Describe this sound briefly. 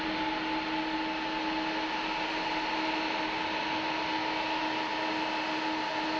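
Boeing 777-200ER's twin turbofan engines at low power as the airliner taxis, a steady whine of several held tones over a rushing hiss.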